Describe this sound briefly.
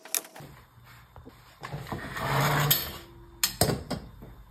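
A knife chopping onion and bok choy on a plastic cutting board: runs of quick sharp knocks with short breaks.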